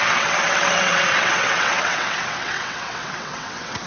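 N gauge model electric train (a 201-series model) running past on Unitrack, a rolling whir of wheels on the rails with a faint motor whine, swelling as it passes close and fading away. A small click near the end.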